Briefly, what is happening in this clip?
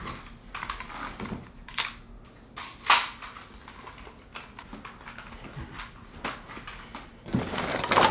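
Handling noises from objects being picked up and worked by hand: a couple of sharp clicks.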